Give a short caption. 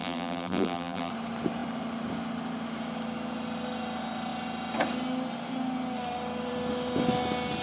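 Volvo EC160BLC tracked excavator's diesel engine running steadily under hydraulic load, with a constant hum.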